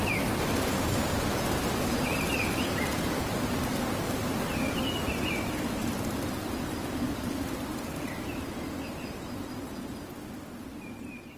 Las Tourasses, Gabre, France - Near Gîte Barané
Birds, wind, water, bee, Zoom H6